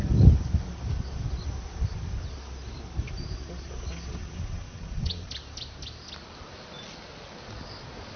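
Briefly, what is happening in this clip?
Bush ambience.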